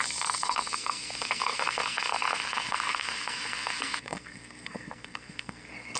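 Carbonated zero tonic water poured from a plastic bottle into a glass over ice, fizzing with a steady hiss and many small crackles for about five seconds. It then fades to near quiet with a few faint ticks.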